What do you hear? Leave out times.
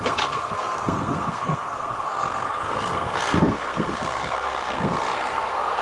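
Diesel train engine approaching along the line, its steady running noise growing gradually louder, with low wind buffeting on the microphone.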